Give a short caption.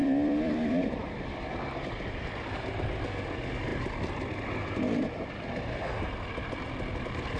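Off-road dirt bike engine running hard on a trail, the pitch rising and falling with the throttle.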